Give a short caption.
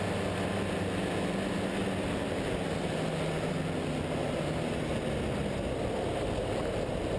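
Kawasaki engine and pusher propeller of an ultralight powered hang-glider trike running at reduced power on a landing approach, with air rushing past the microphone.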